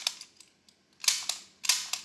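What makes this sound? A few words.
toy tool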